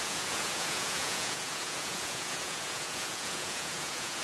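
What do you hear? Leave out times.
Waterfall pouring into a rock pool.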